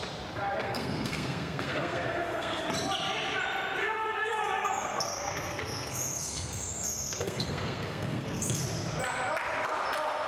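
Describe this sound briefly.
Futsal game sounds in a large, echoing sports hall: players' shouts and calls, with the repeated thuds of the ball being kicked and bouncing on the court floor.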